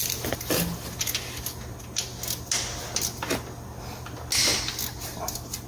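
Scattered light clicks and taps of a socket wrench being fitted and worked on the 10 mm bolts of an engine's timing chain tensioner, with one sharper click about four and a half seconds in. A low steady hum runs underneath.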